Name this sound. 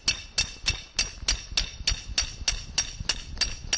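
hammer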